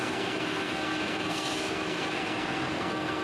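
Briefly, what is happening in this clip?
Heavy construction machinery running: a steady mechanical drone with several held humming tones over a noisy rumble, unchanging throughout.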